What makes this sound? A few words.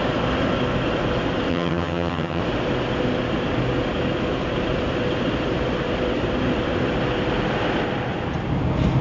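train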